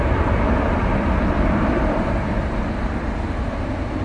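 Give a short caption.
Airplane taking off: engine noise with a steady whine that creeps up in pitch over a heavy low rumble. A rushing noise builds.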